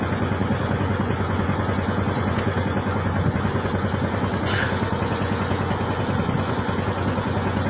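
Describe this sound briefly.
A pompong wooden motorboat's engine running steadily under way, with an even chugging beat.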